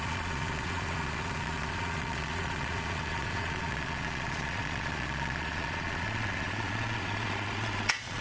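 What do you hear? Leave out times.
John Deere 3035D compact tractor's three-cylinder diesel engine running steadily at a constant speed.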